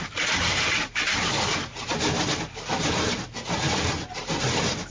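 Automatic car wash equipment working over the car, heard from inside it: a loud rubbing, swishing noise that dips briefly about every 0.8 s.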